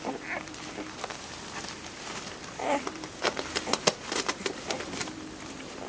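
Week-old whippet puppies squeaking and whimpering faintly while they nurse, with a cluster of sharp clicking smacks a little past halfway from suckling and the mother licking a pup.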